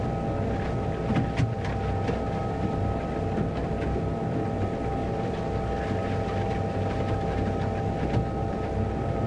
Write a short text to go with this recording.
recorded aboard the Vancouver Harbour Patrol boat as part of MAC Artist-In-Residence program for CFRO Co-op Radio